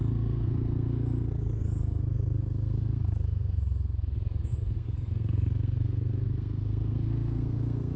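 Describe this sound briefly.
Yamaha Aerox 155 scooter's single-cylinder engine running while riding, its note easing off and picking up again several times with the throttle.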